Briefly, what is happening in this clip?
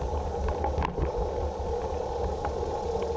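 Bicycle rolling along a paved trail: steady tyre and drivetrain whir over a low rumble, with a few sharp clacks from bumps in the path.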